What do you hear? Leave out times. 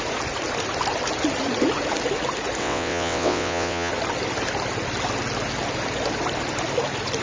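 River water flowing: a steady rush with scattered small splashes throughout.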